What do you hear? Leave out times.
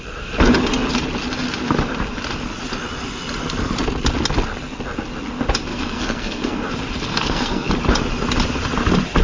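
Mountain bike riding down a rough dirt trail: continuous tyre noise with frequent knocks and rattles from bumps, over a steady low hum.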